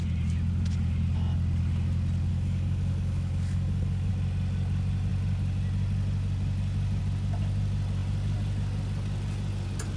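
Nissan Y62 Patrol's 5.6-litre petrol V8 running at steady raised revs, stepping up in level just after the start and holding there.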